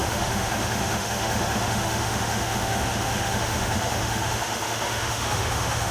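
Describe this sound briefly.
Detroit DD15 inline-six diesel engine idling steadily, its crankcase open at the oil filler, with blowby from a cylinder compression leak.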